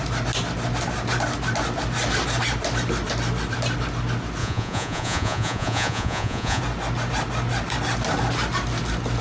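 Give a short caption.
A hand applicator tool rubbed back and forth over screen-printing mesh along the edge of an adhesive-coated aluminum frame, a continuous irregular scrubbing as the mesh is worked down onto the adhesive.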